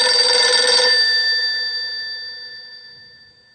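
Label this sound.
telephone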